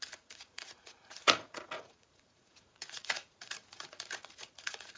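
A deck of cards being shuffled by hand, a quick run of soft card flicks and riffles that pauses briefly about halfway through. There is one louder thump about one and a half seconds in.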